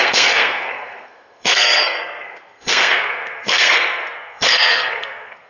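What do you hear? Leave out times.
Ruger Charger .22 LR semi-automatic pistol firing: a quick group of about four shots, four spaced single shots.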